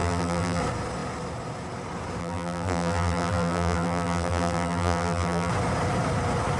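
Pulse gas furnace running steadily: a low mechanical hum with air from the blower rushing through the open return, briefly a little quieter about a second in.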